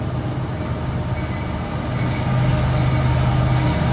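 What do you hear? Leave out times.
Diesel freight locomotive blowing its horn on approach to a grade crossing.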